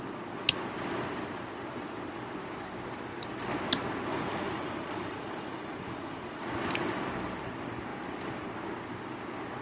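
Scattered computer keyboard key clicks, about ten single presses with a few in quick runs, over a steady faint hiss of room tone.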